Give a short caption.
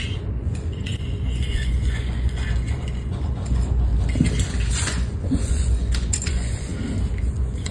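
Handling noise.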